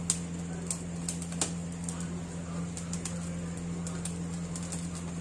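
Corn cob roasting directly over a gas burner flame, its kernels crackling with scattered sharp clicks over the steady hiss of the burner and a low hum.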